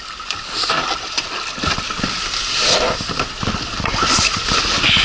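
Scattered light knocks and taps with a few brief splashes of water around a small inflatable boat drifting with its outboard not pulling, over a faint steady high tone.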